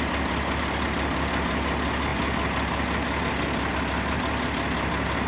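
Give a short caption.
Caterpillar C12 six-cylinder diesel engine of a 1999 International 9200 dump truck idling steadily.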